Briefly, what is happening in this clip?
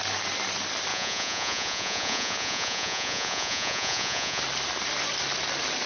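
Rain pouring down onto a flooded street, a steady hiss.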